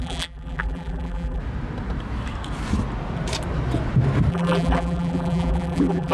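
Scattered clicks and knocks, then a loud, heavy slam near the end: the rear liftgate of a 2006 Jeep Commander being shut.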